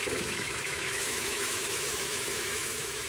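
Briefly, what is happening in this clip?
Ground garlic sizzling loudly in hot oil with browned onions in a pressure cooker pot as it is stirred with a wooden spoon: a steady frying hiss.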